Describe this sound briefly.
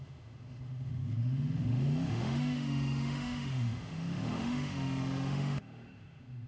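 Nissan Patrol Y62 engine revving hard as the 4x4 drives through a muddy bog hole.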